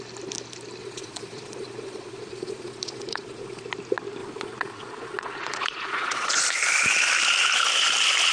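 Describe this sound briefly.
Muffled underwater sound in a garden pond: a steady low hum with scattered small clicks and ticks.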